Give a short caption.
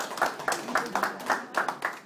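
A small audience clapping, with separate hand claps heard in a quick, uneven patter.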